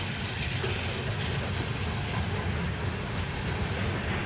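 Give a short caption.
Freight train of empty coal hopper cars rolling past close by: a steady loud rumble of steel wheels on the rails, with clicking as the wheels cross the rail joints.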